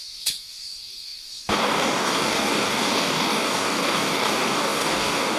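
A faint hiss and a single click, then, just under one and a half seconds in, a steady rushing noise like water or wind starts suddenly and holds.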